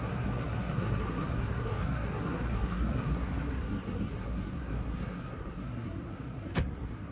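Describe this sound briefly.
Low steady rumble heard from inside a car's cabin as it rolls out of a car wash tunnel, slowly fading.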